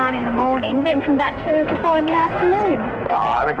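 Only speech: people talking in conversation.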